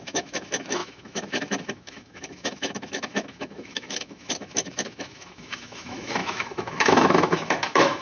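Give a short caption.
A hand ratchet clicks in quick strokes, tightening a hose clamp on a transmission cooler line.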